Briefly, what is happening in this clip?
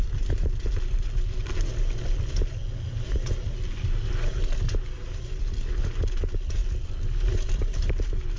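Single-speed mountain bike ridden over dirt singletrack: a steady low rumble of tyres and air with many small clicks and rattles from the bike throughout.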